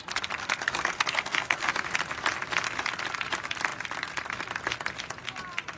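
Crowd in the stands applauding, building within the first second and tapering off near the end.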